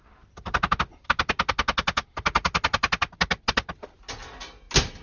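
Hammer driving a staple over electrical cable into a wooden board: two quick runs of light taps, about seven a second, then one hard blow with a short ring about four and a half seconds in.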